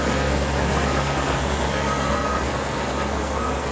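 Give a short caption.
Heavy diesel paving machinery running steadily, an asphalt paver and dump truck.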